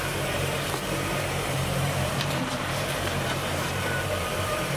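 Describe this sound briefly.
Kubota BX25 tractor's three-cylinder diesel engine running steadily, with the hiss and light clatter of dirt and gravel sliding off the loader bucket into the hole.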